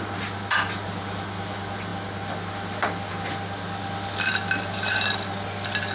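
A white ceramic plate knocking on a counter three times, then a run of light ringing clinks as chips are tipped onto it from a cloth. A steady low hum runs underneath.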